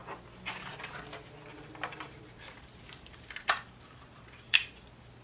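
Clear plastic packaging insert and wrapping being handled: a series of sharp plastic clicks and crackles, the loudest snap about four and a half seconds in.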